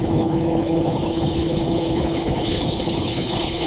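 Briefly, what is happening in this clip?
R35 Nissan GT-R's twin-turbo V6 cruising at steady speed under heavy road noise.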